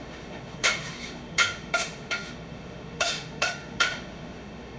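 Metal tongs clinking against a stainless steel sauté pan as cooked kale is picked out of it: about seven short, ringing metallic clinks, irregularly spaced over the first four seconds.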